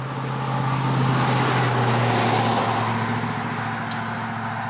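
Zero-turn riding mower's engine running steadily. It swells to its loudest about two seconds in, then eases back down.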